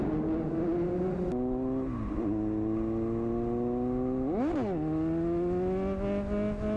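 Kawasaki Z900 inline-four motorcycle engine heard from the rider's seat, accelerating along the road with wind noise, its engine note climbing steadily. Two quick gear changes come about two and four and a half seconds in, each followed by a lower note that climbs again.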